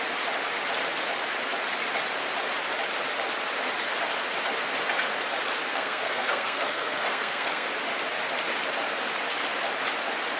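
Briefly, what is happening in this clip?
Steady rain falling onto open water: a continuous even hiss of drops, with many small sharp drop ticks scattered through it.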